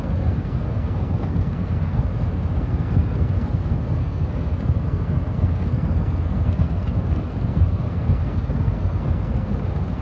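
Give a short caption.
Stone crusher machine running and crushing rock: a steady heavy low rumble with constant irregular knocks and crackles.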